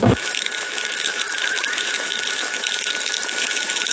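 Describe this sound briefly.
Mostly near silence.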